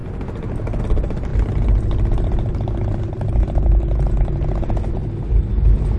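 Low vehicle engine and traffic rumble with rattling, a quick regular pulsing in the middle.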